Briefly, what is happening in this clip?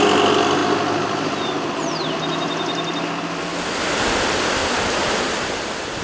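Road traffic: motor vehicles passing one after another, with three louder pass-bys where engine and tyre noise swells and fades away.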